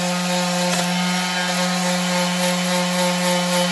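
Electric palm sander running steadily, its motor giving an even hum over the hiss of the pad sanding the aluminum surface of a brake caliper.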